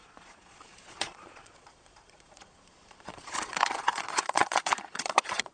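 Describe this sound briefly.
Clear plastic blister pack of an action figure crinkling and crackling as it is torn open and the figure pulled out by hand.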